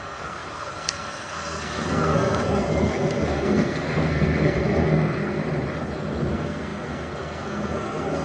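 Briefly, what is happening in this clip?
A model train running on its track.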